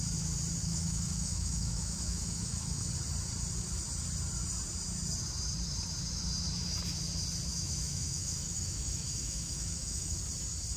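Steady high-pitched chorus of insects, an even unbroken buzz over a low rumble.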